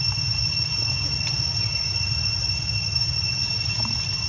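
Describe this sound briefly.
Steady, unbroken high-pitched insect trilling, crickets or similar, over a low background rumble.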